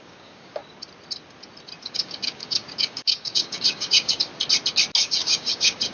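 Block plane shaving the tapered edge of a western red cedar strip down to a marked line, in quick short scratchy strokes, about five a second. The strokes start about one and a half seconds in, after a few faint clicks.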